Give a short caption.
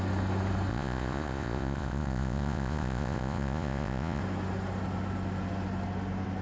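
Heavy diesel engine running steadily under load.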